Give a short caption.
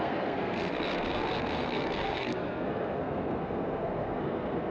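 Steady rush of river current running over stones and rocks.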